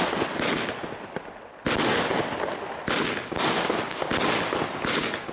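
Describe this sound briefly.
Lesli 'Bombenstimmung' 16-shot firework battery firing.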